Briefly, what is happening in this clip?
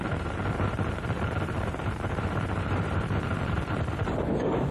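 Large building fire burning with a steady rushing roar.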